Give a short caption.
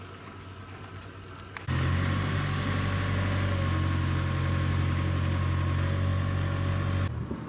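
Small wooden ferry boat's engine running.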